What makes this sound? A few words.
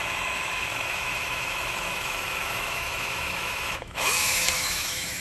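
caulking gun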